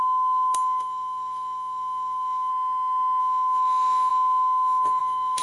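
Steady 1 kHz sine-wave test tone through a small amp, fed through a wah-pedal-type ferrite inductor. Its level drops about a second in and comes back up past the middle as a strong speaker magnet is turned near the inductor's core, which damps the signal. The tone cuts off just before the end, with a light click or two.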